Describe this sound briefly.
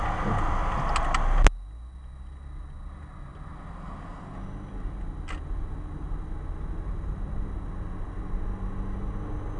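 Car cabin noise picked up by a dashcam.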